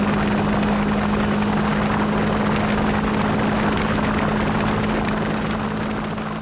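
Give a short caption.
Motorcycle riding steadily along a road.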